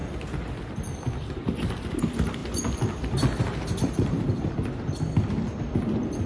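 Hoofbeats of a horse cantering on sand arena footing: a run of dull, uneven thuds.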